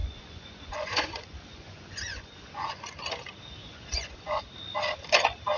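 WPL C24 RC crawler's electric motor and gearbox whirring in short stop-start bursts as the throttle is worked to crawl it over a rock, a few of the bursts sliding up in pitch.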